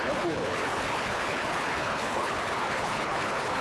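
Audience applauding steadily in a conference room, with a voice heard briefly near the start.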